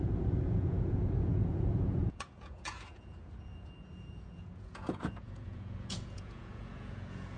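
Steady road and engine noise heard from inside a moving car on a highway, cutting off abruptly about two and a half seconds in. After that the background is quieter, with a few sharp clicks and knocks.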